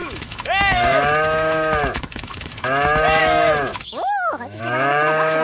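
Cows mooing: three long, level moos about a second and a half apart, with a short, higher call between the last two.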